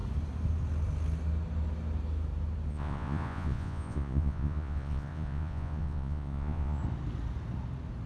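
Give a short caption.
City street traffic.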